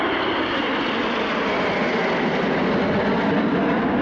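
Aircraft engine noise from a display aircraft flying past, loud and steady.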